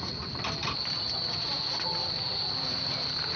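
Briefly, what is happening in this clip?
A knife knocking sharply into jackfruit on a wooden board a few times, in short clusters, over a steady high-pitched insect drone.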